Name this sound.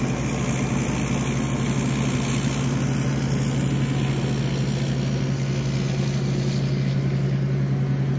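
engine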